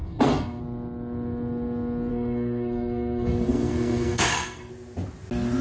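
Capacitor-discharge foil welding machine firing. A sharp click comes first, then a steady electrical hum of several tones for about four seconds. About four seconds in there is a loud sharp bang as the 2 kJ discharge vaporizes the aluminum foil actuator and drives the aluminum sheet onto the steel. After a brief quieter moment the hum comes back.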